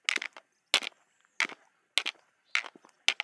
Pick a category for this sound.
Sound effects > Human sounds and actions